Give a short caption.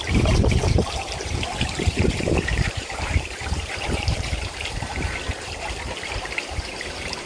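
Steady trickle of running water.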